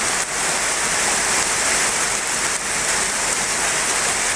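Steady rain of moderate strength falling on fields and leafy plants, an even hiss without break.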